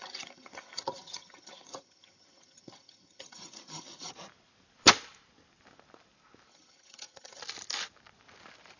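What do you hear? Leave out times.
Crunching and scuffing on a gravelly shore with the handling of wood and cooking gear at a campfire, broken by sharp cracks.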